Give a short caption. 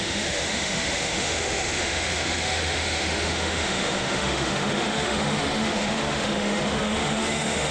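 De Havilland Canada DHC-6 Twin Otter's twin PT6A turboprops running as the aircraft taxis and turns, a loud propeller drone with a thin high turbine whine that rises and falls slightly.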